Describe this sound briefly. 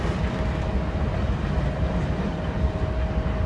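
Freight train of covered grain hopper cars rolling past: a steady rumble of wheels on the rails.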